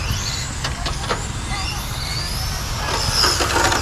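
Radio-controlled cars running on an asphalt track: several high-pitched motor whines that rise and fall as the cars speed up and slow down, with a few sharp clicks over a steady low rumble.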